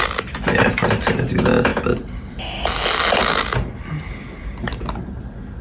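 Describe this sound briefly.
Light clicks of buttons pressed on a handheld radio scanner's keypad.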